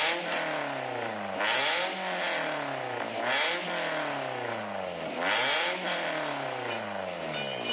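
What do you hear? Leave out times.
Car engine through an aftermarket racing muffler, revved over and over while standing.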